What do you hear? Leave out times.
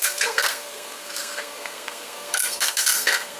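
Clicks and clinks of steel as a square steel tube is set and clamped in the vise of an abrasive cut-off saw.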